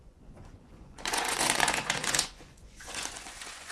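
A deck of tarot cards being shuffled, the two halves riffled together: a quick fluttering run of card flicks starting about a second in and lasting about a second, then a softer second run near the end.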